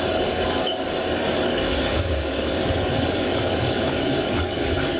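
Haas CNC lathe running with its spindle turning forward: a steady machine whir and hiss with a low hum underneath, as the tool is jogged in to touch off on the face of the part.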